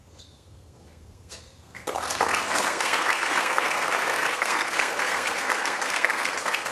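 Audience applauding, starting suddenly about one and a half seconds in and going on steadily.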